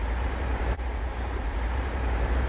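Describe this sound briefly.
Old Ford pickup's engine revving hard as the truck pushes through deep snow, its wheels churning snow.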